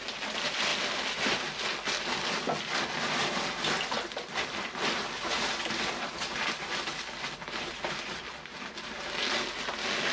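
Granulated sugar pouring steadily out of a paper sack into a large plastic tank of warm water, a continuous hiss with crackles from the paper sack as it is tipped.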